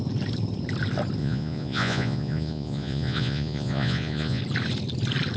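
Water sloshing and splashing softly, over and over, as a man wades waist-deep through a river, over a steady low rumble.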